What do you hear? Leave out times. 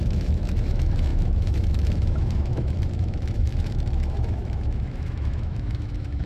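Steady road and engine noise inside a moving vehicle's cabin.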